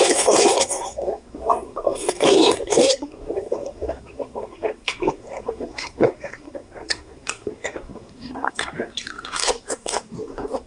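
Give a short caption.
Close-miked mouth sounds of a man eating spicy Samyang instant noodles: wet chewing and lip smacks throughout.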